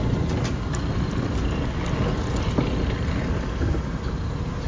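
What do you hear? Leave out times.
Steady low rumble of wind on the microphone over open water, with a few faint clicks now and then.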